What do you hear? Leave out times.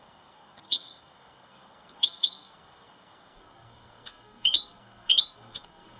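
White-mutation European goldfinch calling.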